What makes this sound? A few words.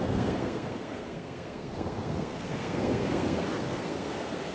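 ocean waves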